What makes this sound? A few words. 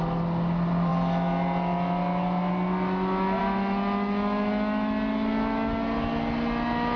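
race car engine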